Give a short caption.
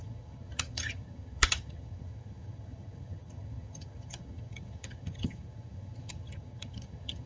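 Rubber bands being stretched and snapped around a smartphone, clamping a freshly fitted replacement LCD screen while its adhesive sets. Irregular sharp snaps and taps against the glass come over a steady low hum.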